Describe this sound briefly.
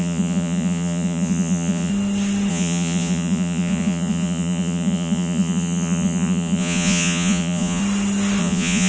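CNC vertical milling machine's end mill cutting a 6061-T6 aluminium block under flood coolant: a steady hum from the spindle and cut over a coolant hiss, with a few light clicks.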